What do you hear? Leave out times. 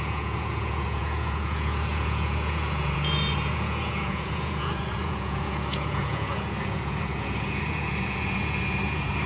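Combine harvester's diesel engine running steadily as the machine drives over a grassy field, growing louder as it comes closer.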